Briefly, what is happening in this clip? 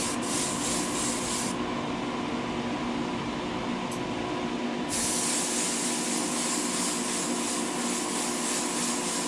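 Airbrush spraying paint with a steady hiss over the hum of a spray booth's extraction fan.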